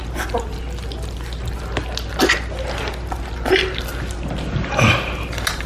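Three-week-old puppies lapping and slurping wet mush from a steel bowl, with four short, louder sounds standing out over the lapping.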